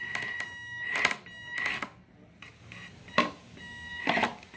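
HSP Pangolin 1/16 4x4 RC crawler's electric drive whining at a steady high pitch in short throttle bursts as it crawls over an obstacle. Several sharp knocks and clatter come from the tyres and chassis hitting the obstacle.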